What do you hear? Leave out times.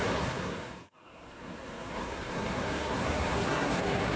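Vintage subway train running past a station platform: steady rumble of wheels on rails with rapid clicking over the rail joints.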